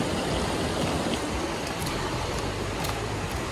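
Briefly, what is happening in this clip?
Small rocky stream rushing and splashing over boulders, a steady noise.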